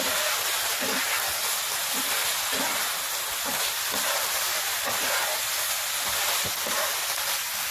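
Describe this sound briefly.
Penne pasta and egg sizzling in a frying pan.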